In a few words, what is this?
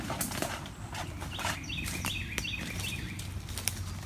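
bird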